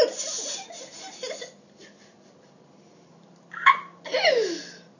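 A boy laughing: a loud, breathy burst of laughter at the start that trails off over a second or so, then another short laugh about four seconds in that falls in pitch.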